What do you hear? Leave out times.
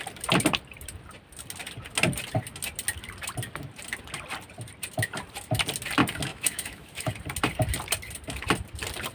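Small fishing boat at sea: irregular knocks and taps on the hull with splashing water, during handline fishing for skipjack tuna.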